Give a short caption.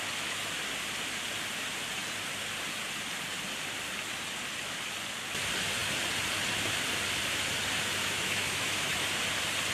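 Steady hiss of outdoor background noise with a faint low hum and no bird calls.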